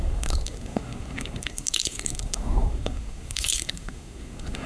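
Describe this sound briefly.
Close wet mouth sounds made right against the microphone for ear-eating ASMR: dozens of sharp lip smacks, tongue clicks and mock nibbling, some in quick runs, with a low rumble now and then.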